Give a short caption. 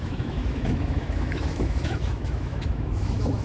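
Low, steady rumble of wind buffeting the microphone outdoors, with a few light clicks and knocks as the door of a 1986 Dodge Ramcharger is unlatched and opened.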